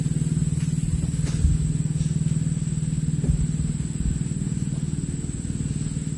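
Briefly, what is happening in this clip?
A small boat engine running steadily, a low even hum with a fast pulse to it, with a couple of faint knocks on the boat.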